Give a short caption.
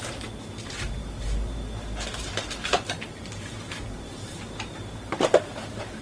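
Cardboard trading-card hobby box and foil card packs being handled: the box flap opened, packs slid out and set down.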